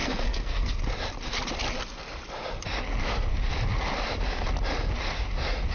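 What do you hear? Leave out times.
Mountain bike ridden fast down a rocky dirt trail: tyres on dirt and stones, and the bike clattering and rattling over bumps with many sharp knocks, under steady wind buffeting on the camera's microphone.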